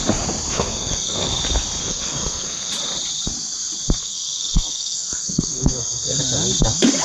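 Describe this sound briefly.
A night chorus of insects such as crickets, a steady high-pitched chirring that pulses slightly. Scattered sharp knocks and clicks break in.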